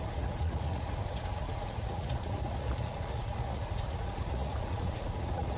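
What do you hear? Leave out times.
Ride noise on a bicycle-mounted camera moving along a paved trail: a steady low rumble of wind on the microphone and tyres on asphalt.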